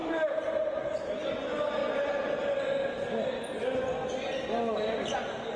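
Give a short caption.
A handball bouncing on a hardwood sports-hall floor amid players' shouts and calls, with the reverberation of a large indoor hall.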